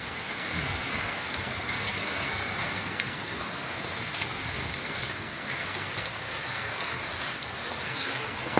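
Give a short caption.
Wind rustling steadily through a bamboo grove.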